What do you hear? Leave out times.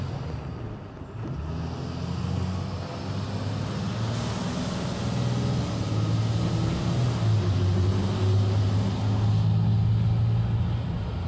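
Cummins ISB 5.9-litre straight-six turbo-diesel of a Thomas MVP EF front-engine school bus pulling under way, heard from the rear seats inside the bus.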